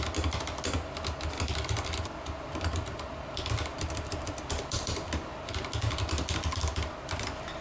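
Typing on a Vortex Race 3 mechanical keyboard: quick runs of key clicks in bursts, with short pauses between them.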